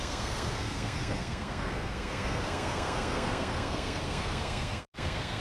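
Wind buffeting the microphone over a steady wash of surf, cutting out suddenly for a split second about five seconds in.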